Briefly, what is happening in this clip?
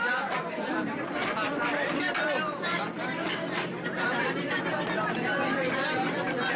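Several voices chattering at once, an indistinct babble with no clear words.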